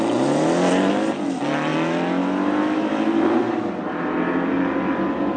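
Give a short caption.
Turbocharged VW Beetle drag car's 400 hp flat-four accelerating hard, its pitch climbing and dropping repeatedly as it goes up through the gears.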